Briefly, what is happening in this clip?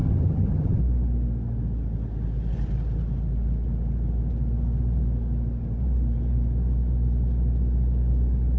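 Car engine and road noise heard from inside the cabin while driving: a steady low drone that eases off and picks up again a few times.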